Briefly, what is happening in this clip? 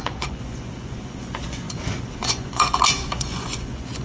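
RJ45 Ethernet plug pushed into an Antminer A3's Ethernet port and the cable handled: a few sharp plastic clicks and taps.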